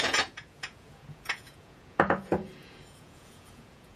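China cups and saucers clinking and knocking together as they are handled and taken out of a box. There are several sharp clinks, the loudest in the first half second and again about two seconds in.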